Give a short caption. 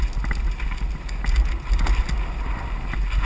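Mountain bike descending rocky singletrack: a steady wind rumble on the camera's microphone with irregular knocks and rattles from the tyres and bike over stones.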